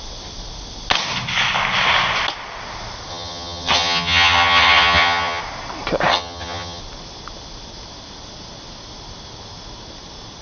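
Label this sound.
rifle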